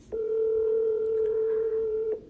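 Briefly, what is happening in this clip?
Telephone ringback tone through the phone's speaker.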